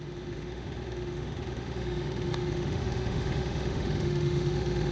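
Outboard motor of a small motorboat running with a steady hum, growing gradually louder.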